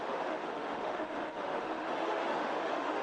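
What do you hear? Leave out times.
Steady road noise heard inside a moving car with a 1.9 diesel engine: tyres on wet tarmac and the engine running at an even cruise, with no change in pace.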